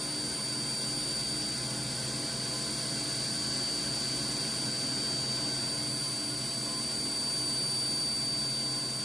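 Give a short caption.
Four-axis CNC milling machine at work, its spindle turning a small end mill that cuts a pattern into a metal roller under flood coolant. A steady high whine over a constant hum.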